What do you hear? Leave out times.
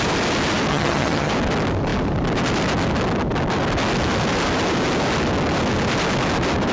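Loud, continuous wind noise buffeting the camera microphone, with a few brief lulls.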